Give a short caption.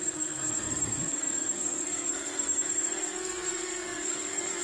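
Quadcopter's electric motors and propellers whining loudly, heard from the camera on the craft itself; the pitch wavers up and down as the throttle changes, with a steady high thin whistle above it.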